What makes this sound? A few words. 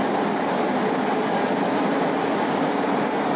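electric train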